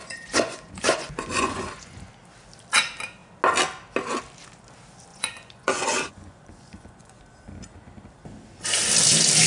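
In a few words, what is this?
chopping knife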